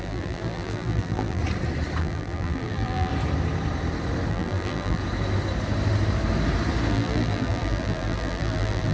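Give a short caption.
A car's engine running at low speed with tyre and road noise, heard from inside the car. A faint whine rises and falls with the speed.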